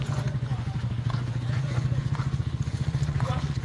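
A small engine, like a motorcycle's, running steadily at low revs, a continuous low drone. Faint voices come in near the end.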